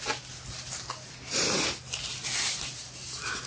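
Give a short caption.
Rustling and handling of a large piece of linen cross-stitch fabric as it is picked up, unfolded and held up.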